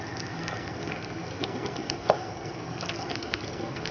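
Wooden spoon stirring and scraping a thick pot of ful medames (mashed fava beans), with scattered small clicks and one sharper knock about two seconds in.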